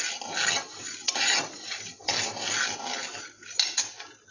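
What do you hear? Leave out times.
Steel ladle stirring dry coriander seeds being dry-roasted in a pan: a dense scraping rattle of seeds and metal against the pan. It comes in two spells.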